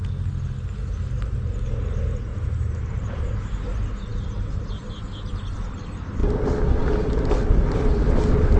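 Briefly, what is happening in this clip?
Wind rushing over a handlebar-mounted camera and road rumble from a bicycle being ridden along a village road.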